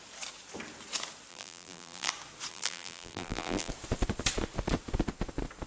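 A few scattered clicks, then from about three seconds in a rapid, irregular patter of taps and knocks as the sheep puppets scurry onto the puppet stage.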